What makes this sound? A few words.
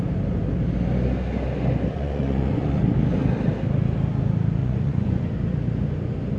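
traffic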